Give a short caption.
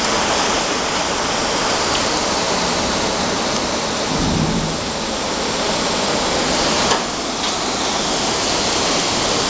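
Torrential storm downpour driven by strong wind.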